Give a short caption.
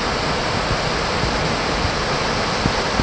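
Crabtree Falls' cascades rushing: a steady rush of white water pouring over rock, the creek swollen by heavy rain.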